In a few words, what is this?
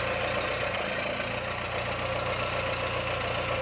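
diesel truck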